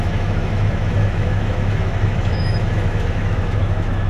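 Heavy diesel truck engine idling, a steady low rumble heard from inside the cab.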